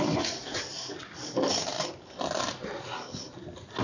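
Rigid entry door panel of a Flagstaff tent camper being slid out and handled into the doorway: scraping and rubbing against the frame and canvas, a few short knocks, and a sharp knock about four seconds in as it meets the door opening.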